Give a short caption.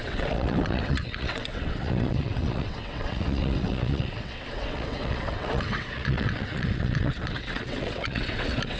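Mountain bike riding down a rocky dirt trail, a Santa Cruz Blur TR: wind rumbling on the camera microphone over tyres rolling across dirt and rock, with scattered clicks and rattles from the bike.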